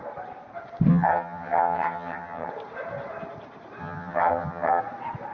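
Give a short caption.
A dog barking in repeated short bouts.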